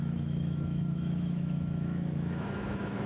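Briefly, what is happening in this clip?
Steady engine drone of running machinery, a low hum with several held tones above it.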